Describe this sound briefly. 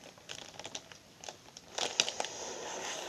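Plastic snack bag and Ziploc bag crinkling and rustling in the hands as they are folded and tucked closed.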